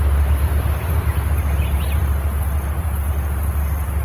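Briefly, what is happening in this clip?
Outdoor ambience.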